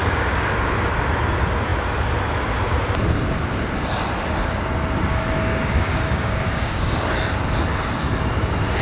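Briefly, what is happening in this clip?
Engine noise of an airliner passing close by: a steady loud rush.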